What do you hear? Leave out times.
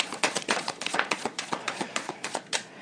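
A deck of tarot cards being shuffled by hand.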